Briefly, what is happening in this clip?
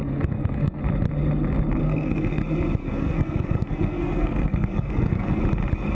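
Steady loud rumble of wind rushing over the action camera's microphone as a bicycle coasts fast down a paved mountain road, mixed with tyre noise and a few faint wavering tones.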